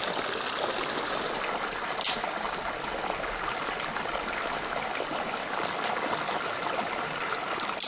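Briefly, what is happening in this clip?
Shallow stream running over rocks: a steady babble of water.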